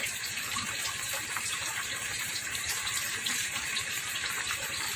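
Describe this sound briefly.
Coconut-milk broth of ginataang tilapia simmering in a pot under bok choy leaves: a steady bubbling hiss with small scattered pops.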